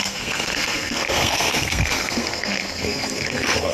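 Crinkling and crackling of a small paper bait-additive packet being handled and opened, with many short irregular clicks and a soft thump about two seconds in.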